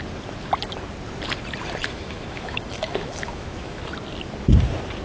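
Light water trickling and lapping at the side of a kayak, with scattered small clicks, as a small rainbow trout is brought alongside by hand. One dull, low thump sounds near the end.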